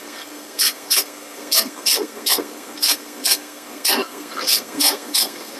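Aerosol can of matte clear acrylic coating sprayed in a series of short taps: about a dozen faint, brief hisses, roughly two a second.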